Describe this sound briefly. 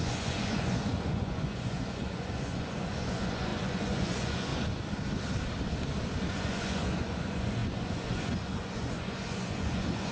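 Jet airliner engines running on the runway, heard from a distance as a steady, unbroken rumbling noise, strongest in the low end.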